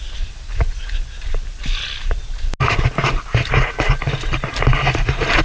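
Running footsteps on a wet, gritty trail path, a quick steady rhythm of footfalls. About halfway through they get louder and crunchier.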